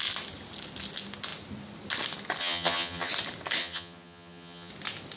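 Crinkle filling inside a plush baby toy rustling as a hand squeezes and handles it, in a first patch and then a denser run of crackles about one and a half seconds in, dying away near the end.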